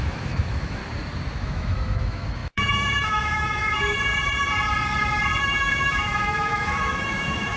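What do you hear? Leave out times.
Zürich trams running past close by on street track: a strong, steady low rumble of wheels on rail.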